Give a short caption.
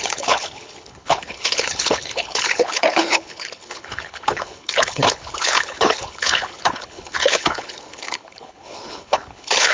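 A hoe chopping and scraping again and again into wet mud, with wet slopping and splashing. The mud is being dug away from a stuck hand tractor's wheel.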